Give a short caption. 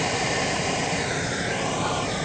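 Handheld gas plumbing torch burning with a steady hiss as it heats a copper elbow fitting for soldering.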